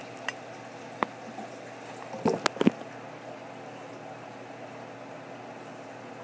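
Reef aquarium's pumps and circulating water running steadily, a low hum with a bubbling, liquid wash. A few light clicks early on are followed by a short cluster of louder knocks about two and a half seconds in, from the camera phone being handled and moved.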